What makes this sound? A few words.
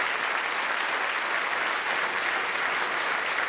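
audience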